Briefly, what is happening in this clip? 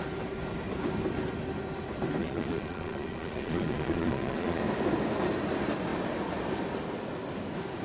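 Union Pacific mixed freight train rolling past at speed: hopper, box and tank cars go by with a steady rumble of steel wheels on the rails, clicking over the rail joints, and a steady hum running underneath.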